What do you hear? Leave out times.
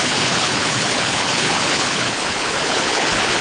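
Cascading waterfall pouring over stepped rock ledges: a steady, unbroken rush of falling water.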